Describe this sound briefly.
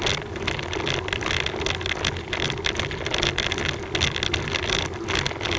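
Wind buffeting the microphone of a moving camera, over a steady low rumble.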